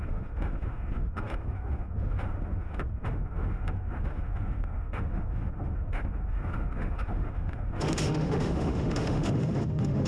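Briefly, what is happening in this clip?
A bobsleigh running down an ice track, heard from inside the sled: a loud, steady rumble of the steel runners on the ice, with rattling and knocks of the sled body.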